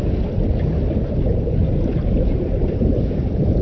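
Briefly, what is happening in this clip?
Underwater ambience as heard when submerged: a steady, muffled low rumble of water with little high-frequency content.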